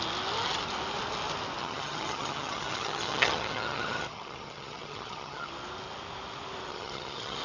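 Electric trials motorcycle's motor whining, its pitch slowly wandering up and down as the throttle is fed in small amounts, over a steady hiss of wind. A single sharp click sounds about three and a half seconds in.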